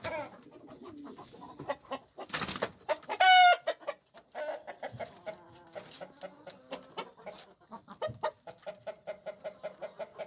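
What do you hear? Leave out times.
Herati chickens clucking in a long run of short repeated clucks.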